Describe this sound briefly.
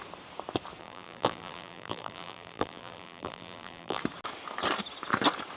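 A hiker's footsteps on a mountain path.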